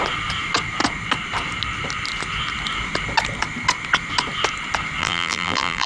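Baby macaque chewing a banana right at the microphone: sharp, wet mouth smacks and clicks at an irregular pace, coming in three clusters.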